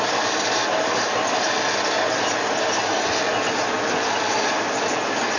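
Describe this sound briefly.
Heater collar making machine running, its shaft and metal form spinning as the operator works the part, giving a steady mechanical rattle full of small clicks.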